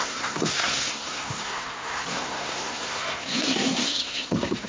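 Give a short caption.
Pekin ducks quacking.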